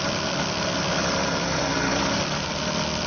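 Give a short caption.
Jawa Babetta 210 moped's small single-cylinder two-stroke engine running under way.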